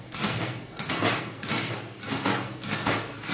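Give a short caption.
Wire-mesh shear snipping off the protruding ends of steel wires at the edge of a welded mesh panel.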